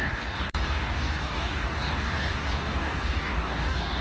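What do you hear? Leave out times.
Crows cawing a few short times over a steady low rumble.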